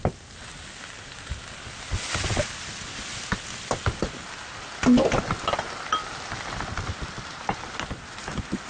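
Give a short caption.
Chopped green onion and garlic sizzling in oil in a nonstick wok, with a wooden spatula clacking and scraping against the pan.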